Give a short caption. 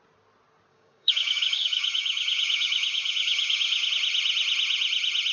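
Personal distress alarm sounding.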